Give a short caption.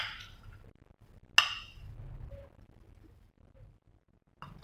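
Metal spoon clinking against a glass baking dish while spreading minced meat over a lasagne layer: four sharp clinks, each ringing briefly, the last three louder.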